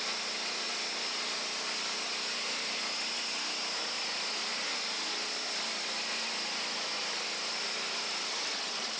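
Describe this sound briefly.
1979 Roper 8 hp lawn tractor's engine running steadily under load as the tractor pushes through deep snow, its pitch dipping and rising slightly a few times.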